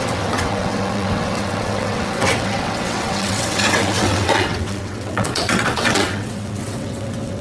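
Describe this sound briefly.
A roasting tray holding a turkey is taken out of a hot oven. Metal clatters and scrapes.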